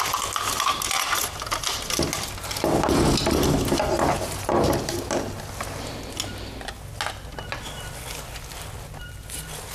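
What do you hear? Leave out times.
Cordless electric screwdriver driving out four screws in turn.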